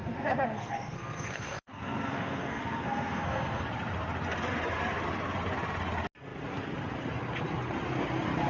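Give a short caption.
Busy street-market din: a crowd of voices over a steady motor-traffic hum.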